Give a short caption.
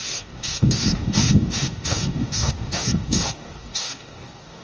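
Aerosol spray paint can sprayed in many short bursts, each a sharp hiss.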